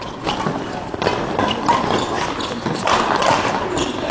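Sharp, irregular clicks of badminton rackets striking shuttlecocks, mixed with players' footsteps on the court floor, in a large sports hall; the two loudest strikes come about three seconds in. Faint voices carry in the background.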